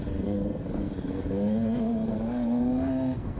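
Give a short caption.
Dirt bike engine being ridden hard off-road.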